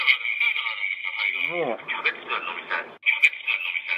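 A phone-call voice recording chopped into short garbled syllables, edited into a stand-in engine idle sound; the pitch slides down once near the middle.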